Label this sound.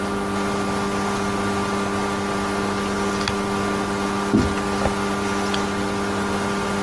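electrical hum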